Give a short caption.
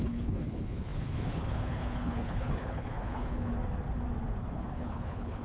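Open-top double-decker tour bus riding through city traffic: a steady rumble of the bus engine and road noise with a constant low hum.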